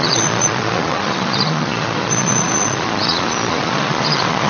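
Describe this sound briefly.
Outdoor ambience: a steady rumble of traffic with birds chirping now and then.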